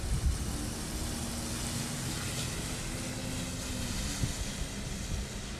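Dodge Charger patrol car driving away on a wet street: a low engine hum under a steady hiss of tyres on wet pavement.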